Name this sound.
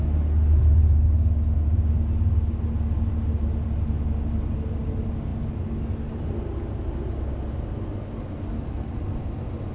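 vehicle interior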